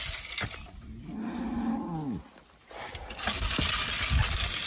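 A cow mooing once, a drawn-out call of about a second and a half whose pitch arches and drops away at the end. A short burst of noise with a sharp knock follows near four seconds in.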